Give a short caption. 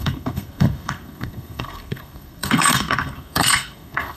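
Small bolt-and-washer hardware clicking and clinking as web bolt clamps, fender washers and wing nuts are handled and fitted onto a hard mounting board: a scatter of light clicks with a few louder clinks.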